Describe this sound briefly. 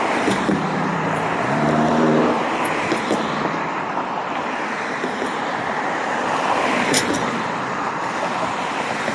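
Road traffic from cars on the adjacent street, a continuous rush of tyres and engines.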